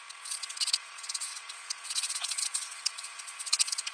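Metal spoon scraping and clicking irregularly against a small plastic measuring cup while mixing peanut butter and powdered sugar into a stiff paste.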